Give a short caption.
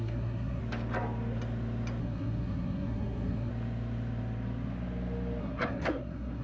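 1998 Pel Job EB 30.4 mini excavator's Mitsubishi S3L2 three-cylinder diesel running steadily while the boom, arm and bucket are worked and the upper structure slews. Occasional short, sharp knocks.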